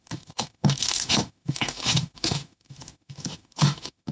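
Clear slime mixed with hair bands being squeezed and stretched by hand, giving irregular crunchy crackles and pokey pops, with one louder snap a little before the end.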